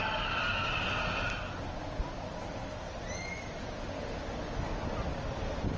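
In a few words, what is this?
voice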